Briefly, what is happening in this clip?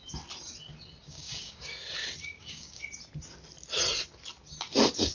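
Eating by hand from steel plates: chewing and fingers mixing rice with fish curry, heard as short scattered sounds with a few louder ones.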